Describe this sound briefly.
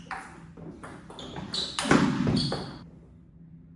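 Table tennis ball clicking off paddles and table in three quick rallies separated by short pauses.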